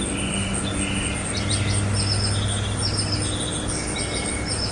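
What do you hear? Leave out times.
Outdoor ambience: several birds chirping and singing on and off, over a steady high, fast-pulsing insect trill.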